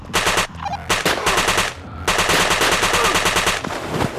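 Three bursts of rapid automatic blaster fire, the last and longest lasting about a second and a half.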